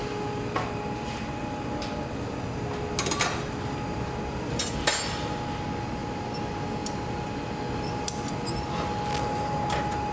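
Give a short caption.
Steady rushing noise of a glassblowing studio's gas-fired glory hole and blowers running, with a faint steady hum.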